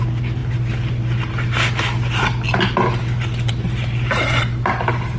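Skincare product bottles and their packaging being handled: a few sharp clinks and knocks, with short rustles between them, over a steady low hum.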